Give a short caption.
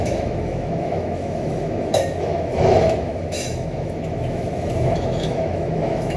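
Stainless steel ladle, bowls and thali clinking as food is served out, with sharp clinks scattered through. Under them runs a steady background hum.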